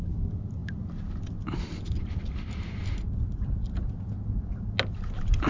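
Handling noise from unhooking a small shark with pliers over the side of a small boat: scattered small clicks and two short rushes of hiss, about one and a half seconds in and near the end, over a steady low rumble of wind and water.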